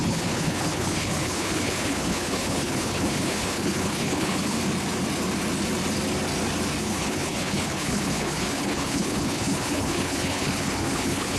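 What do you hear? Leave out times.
Small-block Chevy 427 V8 race engine with a solid roller cam, running steadily on an engine dyno at a constant idle speed, with no revving.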